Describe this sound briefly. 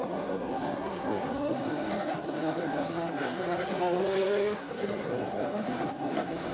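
Nissan RB26 straight-six with a single T04Z turbo, heard from inside the cabin of a race-prepared Toyota Altezza at full throttle on a circuit.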